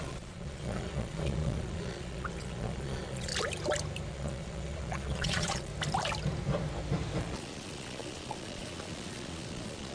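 Water splashing and trickling in a shallow plastic koi bowl as a small koi is scooped up by hand, with a few sharper splashes around three and a half and five and a half seconds in.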